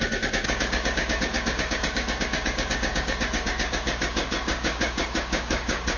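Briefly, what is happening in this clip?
Shop air compressor kicking on.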